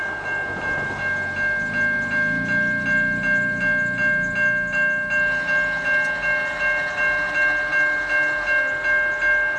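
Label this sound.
crossing bell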